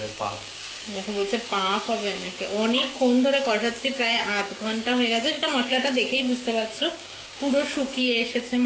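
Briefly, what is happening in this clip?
Mutton and potato curry sizzling in a nonstick kadai as it is stirred and turned with a silicone spatula. A voice sings through it.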